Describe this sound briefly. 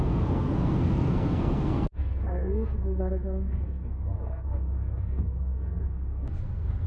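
Coast Guard boat under way.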